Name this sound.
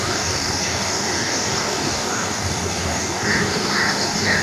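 bird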